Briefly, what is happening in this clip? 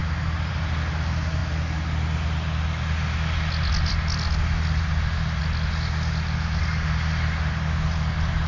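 John Deere 3050 tractor running a trailed forage harvester on grass silage, a steady low engine drone.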